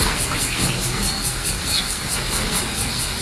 Beitou 復興崗, Taipei City - Early morning streets